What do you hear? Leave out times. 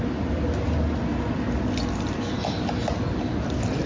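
A metal spoon clinking against a plastic cup and a glass bowl as chopped pork skin is scooped into salsa.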